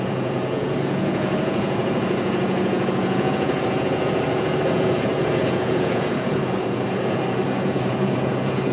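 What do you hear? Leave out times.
NABI 416.15 transit bus under way, its Caterpillar C-13 inline-six diesel and ZF Ecomat six-speed automatic running steadily with road noise.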